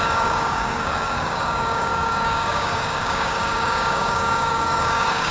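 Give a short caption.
Blade 230S V2 electric RC helicopter hovering low, its motor and rotors giving a steady high whine over a rushing noise; the whine's pitch shifts slightly a few times as the pilot works the controls.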